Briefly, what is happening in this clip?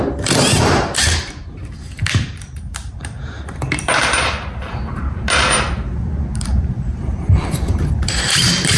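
Makita brushless cordless impact driver with a square-drive bit driving screws into lumber.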